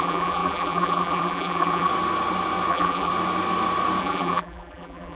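Small CNC lathe running with a steady whine while a twist drill in a drill chuck bores into a spinning aluminum shaft. The sound stops suddenly about four and a half seconds in.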